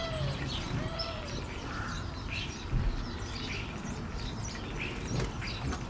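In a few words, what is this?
crow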